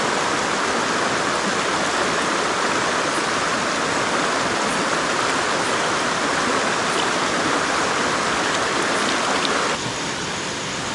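River water flowing: a steady rush of running water with no break, dropping slightly in level near the end.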